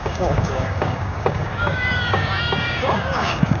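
Players calling out across an open grass field, with one long, drawn-out high shout about two seconds in.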